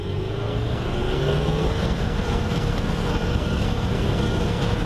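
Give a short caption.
Light aircraft engine and propeller heard from inside the cockpit, throttled up for a takeoff roll.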